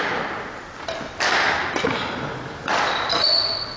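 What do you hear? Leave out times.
Badminton rally.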